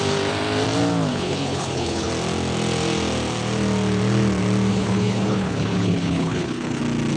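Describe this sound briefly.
Square-body Chevy mud truck's engine revving hard and continuously while the truck is bogged down to the hood in a mud hole.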